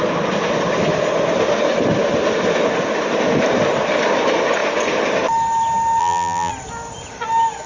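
Passenger coaches rolling away over the rails, a steady rumble of wheels on track. About five seconds in it cuts to a quieter scene with a steady high insect buzz and faint whistling tones.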